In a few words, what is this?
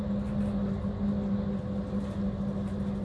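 bus engine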